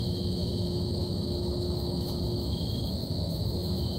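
A steady low droning hum with a constant tone in it, under a continuous high-pitched buzz.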